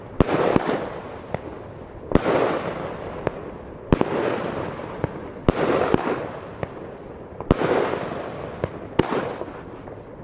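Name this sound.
fireworks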